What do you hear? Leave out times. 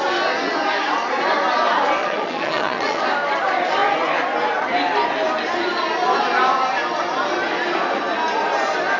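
Many people talking at once: an indistinct babble of overlapping voices.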